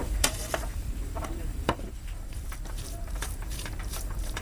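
A few sharp clicks and taps of a ceramic bowl against a plate in the first two seconds, then fingers mixing rice with curry on the plate, over a steady low rumble.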